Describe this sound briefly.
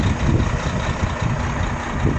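Renault T460 truck's heavy diesel engine idling steadily, with irregular low rumbles over it.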